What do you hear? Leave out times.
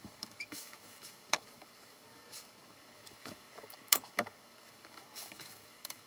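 Scattered sharp clicks and light knocks, some single and some in quick runs of two to four, from hand work with tools or materials.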